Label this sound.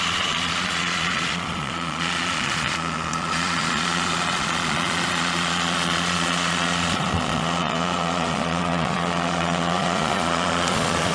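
tractor engine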